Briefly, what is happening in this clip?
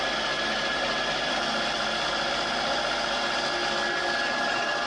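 Electric belt grinder running steadily while a kitchen knife blade is ground against its abrasive belt.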